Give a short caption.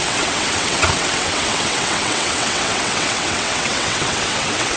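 White water of a small rocky river swollen after heavy rain, rushing steadily and evenly, with a few brief knocks, the loudest late on.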